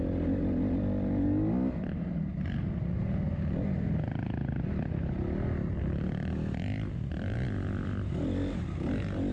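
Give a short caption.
Off-road motorcycle engine running under load while riding a dirt trail, its revs rising and falling repeatedly.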